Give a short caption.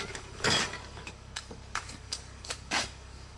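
Beer cans clattering and clinking as a cardboard beer case is handled over a bin full of empty cans.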